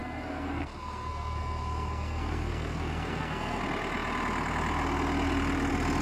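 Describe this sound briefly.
Diesel tractor engines running under changing load, the pitch rising and falling as they work, among them a Deutz-Fahr Agroplus 85 compacting the silage heap. The sound comes in several clips that cut abruptly from one to the next.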